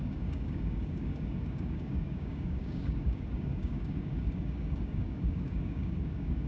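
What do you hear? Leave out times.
Cabin noise of a Boeing 737-800 taxiing: a steady low rumble from its CFM56-7B engines at taxi power and the gear rolling along the taxiway.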